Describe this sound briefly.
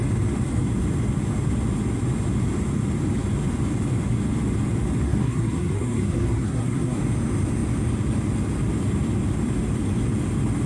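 Steady engine and airflow noise inside an airliner cabin during descent, a deep even rush with a faint high whine above it.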